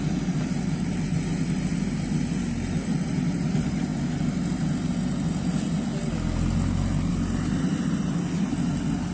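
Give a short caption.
Diesel engine of a JCB 3DX backhoe loader running steadily while its backhoe arm digs soil, its low drone swelling now and then.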